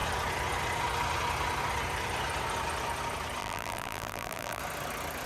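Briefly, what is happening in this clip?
Volvo D13 turbo-compound diesel engine of a semi truck idling steadily.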